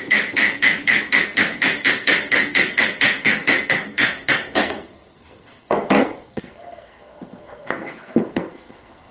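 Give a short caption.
Small steel-headed Japanese hammer (genno) tapping a wooden piece along a slot cut in a timber.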